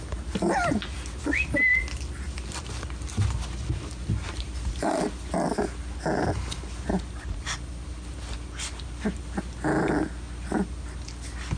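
Three-week-old Briard puppies play-fighting and mouthing a toy, giving small puppy vocalisations: a falling whine about half a second in and a brief high squeak, then several short growls in the middle and another near the end.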